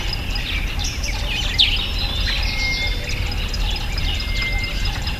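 Many birds calling and chirping together over a steady low background noise, with one louder, downward-sweeping call about one and a half seconds in.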